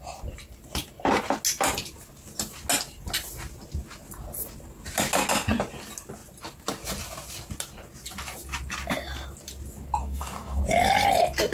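A loud, drawn-out human burp about ten and a half seconds in, a real 'king's burp'. Before it come scattered short clicks and eating noises of chopsticks and spoons in bowls.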